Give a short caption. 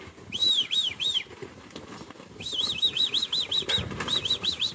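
A bird calling in quick series of short, arching chirps.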